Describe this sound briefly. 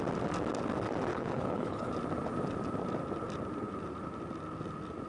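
Motorcycle riding along a mountain road, heard from the rider's on-bike camera: engine running under wind and road noise, with a steady high whine.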